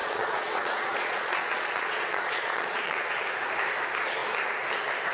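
A congregation applauding: steady clapping that breaks out suddenly and keeps up at an even level.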